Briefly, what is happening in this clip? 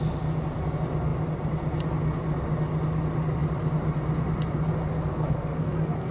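Diesel limited-express railcar running steadily at speed, heard from inside the passenger car: a constant engine drone over the rumble of wheels on the rails, with a few faint ticks.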